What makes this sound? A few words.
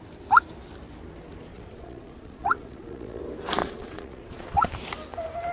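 metal detector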